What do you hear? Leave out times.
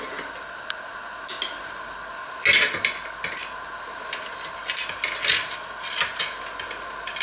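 A metal fork clinking and scraping against a metal oven tray and a china plate as fried potato slices are picked up, in scattered sharp clinks and knocks.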